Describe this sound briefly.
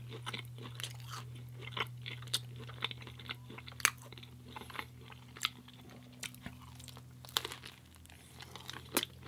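Close-miked chewing of pizza: many short, irregular crunches and mouth clicks from biting and chewing the crust, over a steady low hum.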